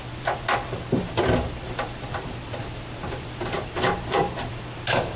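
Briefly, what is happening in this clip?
Small screwdriver backing out the screws of a soldering station's metal front panel: scattered light clicks and ticks of the tool and screws.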